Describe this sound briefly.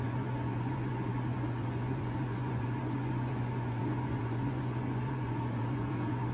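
Steady machine hum with an even hiss, unchanging throughout.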